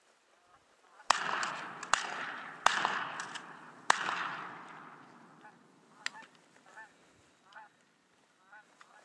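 Four sharp shotgun bangs in quick succession over about three seconds, each trailing off in a long echo. After them, a few short separate honks from flying geese.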